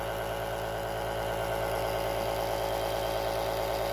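Steady machine hum, like a motor or fan running, holding several fixed pitches without change.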